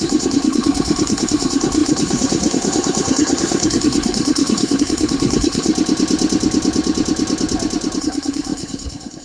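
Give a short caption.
Stopped 121 series electric train's air compressor running, a fast, steady chugging rhythm.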